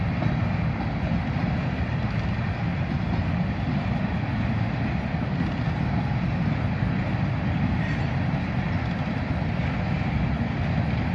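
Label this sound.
freight train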